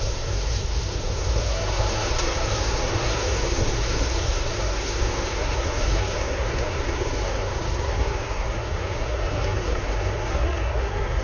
Utena, Lithuania - reeds and motor
whispers amongst the reeds and the distant roar of motor
19 November, 15:15